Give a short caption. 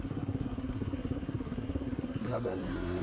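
Dirt bike engines idling.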